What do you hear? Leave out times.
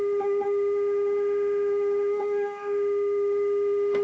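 A sine-wave test tone played through a phase shifter effect.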